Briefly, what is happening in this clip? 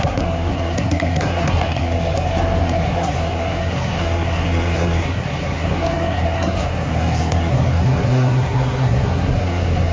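An engine running steadily, a low drone that shifts slightly in level a few times, with a few light clicks over it.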